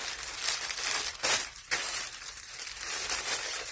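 Clear plastic packaging bag crinkling and rustling continuously as it is handled and pulled open, with a few sharper crackles among it.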